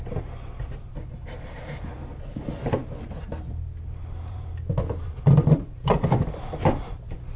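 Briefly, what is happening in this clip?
Plastic LEGO roof section being pressed onto a brick building by hand.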